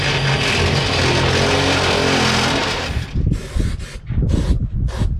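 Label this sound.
cordless drill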